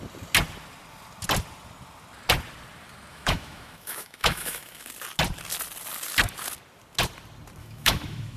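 Sharp thuds at an even pace of about one a second. Near the end a low rumbling drone swells up beneath them.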